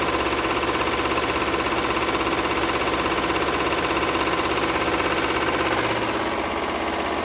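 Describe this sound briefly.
Fifteen-needle commercial embroidery machine stitching a logo into a knitted beanie, running at a fast, steady rate.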